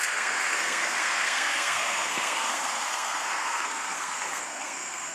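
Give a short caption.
A vehicle passing on the street.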